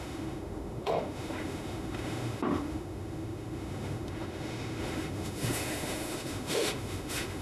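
A few short knocks and clinks of metal motorcycle clutch parts being handled and set down on a workbench, over a steady low hum.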